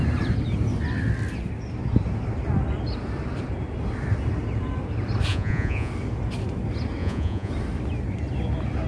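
Crows cawing now and then, with other short bird calls, over a steady low rumble of outdoor background noise.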